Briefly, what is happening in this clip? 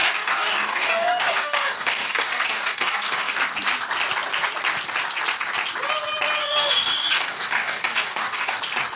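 Live audience applauding in a hall after a choir performance, with a couple of cheering voices over the clapping.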